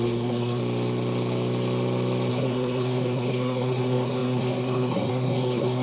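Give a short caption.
Portable fire pump engine running at high revs, a steady drone while it drives water through the attack hoses to the nozzles.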